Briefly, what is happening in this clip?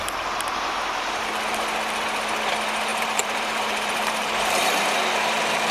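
C7 Corvette V8 running quietly in its stealth exhaust mode while the car is manoeuvred at low speed, with a few faint ticks. The ticking is the front-end snapping the owner hears when turning the wheel, an issue covered by a GM service bulletin on front strut bearing noise.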